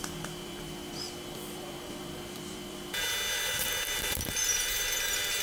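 Paperback book being handled and its pages turned, with a short cluster of soft knocks and clicks about four seconds in, over a steady low hum.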